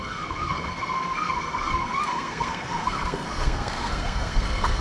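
Fishing reel whining as line is wound in, a wavering high whine that rises and falls two or three times a second with the turns of the handle and fades out about three seconds in.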